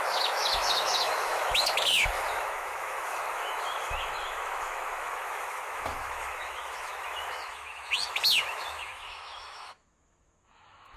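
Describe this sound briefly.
Recorded Willow Flycatcher vocalizing.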